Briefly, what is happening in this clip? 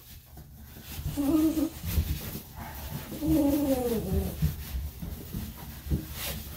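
A wet dog being rubbed dry with a towel, the cloth rustling over its fur.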